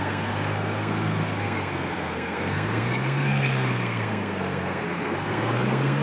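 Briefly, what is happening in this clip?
Mahindra Thar's engine revving under load as the jeep pushes through deep mud ruts.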